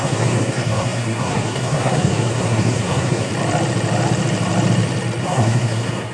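Household straight-stitch sewing machine running steadily, sewing a seam through cloth, then cutting off abruptly near the end. It is stitching a test seam after its tension plate, needle and bobbin case were adjusted to cure skipped stitches.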